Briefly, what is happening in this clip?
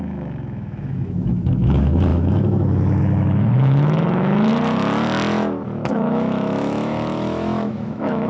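2015 Mustang GT's 5.0-litre Coyote V8 through a Flowmaster Outlaw catback exhaust with the factory resonator deleted, giving an aggressive exhaust note. It is revved again and again, the pitch climbing and falling with each blip.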